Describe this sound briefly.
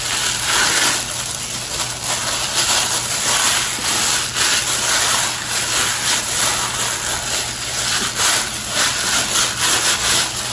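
Raw ground turkey being kneaded by hand with thin plastic disposable gloves: irregular wet squishing of the meat mixture mixed with the crinkle of the gloves.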